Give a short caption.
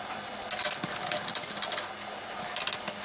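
Irregular plastic clicks, taps and scrapes as an HP ProBook laptop's plastic top case is handled and pried loose and its connectors are unplugged.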